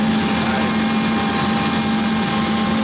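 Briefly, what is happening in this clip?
Horizontal directional drilling rig (an 80x100-class drill) running steadily: engine and hydraulic drive droning with a constant hum and a steady high hiss above it, no breaks or knocks.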